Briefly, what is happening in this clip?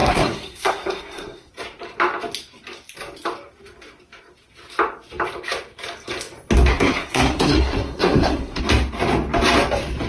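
Plastic blower unit of a NuTone bathroom exhaust fan being worked by hand into its sheet-metal ceiling housing: irregular knocks, clicks and rattles of plastic against metal, with rubbing handling noise.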